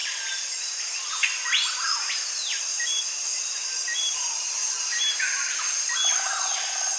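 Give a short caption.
Nature ambience of birds and insects: a steady high insect drone with a short chirp repeating evenly throughout, and assorted bird calls rising and falling over it.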